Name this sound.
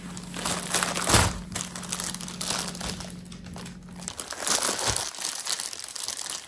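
plastic bag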